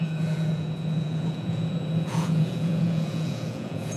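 Tram cabin interior: the steady low hum of a moving tram, with a brief rush of noise about halfway through.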